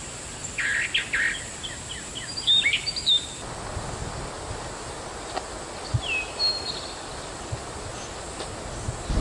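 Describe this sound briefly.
Birds chirping.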